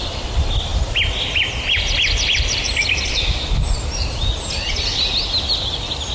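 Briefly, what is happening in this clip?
Woodland birdsong: several songbirds singing and calling with rapid trills, over a steady low rumble.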